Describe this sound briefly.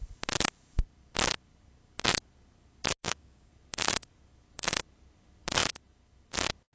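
Blank videotape static between recordings.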